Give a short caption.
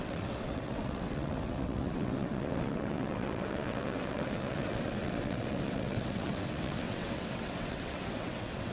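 Rough winter sea surf breaking and washing up a pebble shore, a loud, steady rush that swells and eases slowly, with wind buffeting the microphone.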